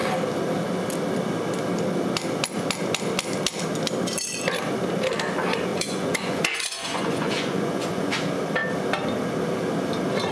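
Repeated irregular metal clanks and hammer-like strikes over a steady loud rushing noise of workshop equipment, while a red-hot square steel bar is being twisted.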